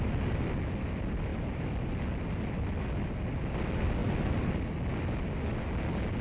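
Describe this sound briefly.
Wind rush and engine drone of a 2015 Yamaha FJR1300ES inline-four motorcycle cruising at highway speed, heard through a helmet-mounted camera buffeted by the wind.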